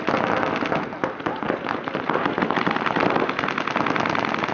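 Several paintball markers firing rapid, overlapping strings of shots without a break.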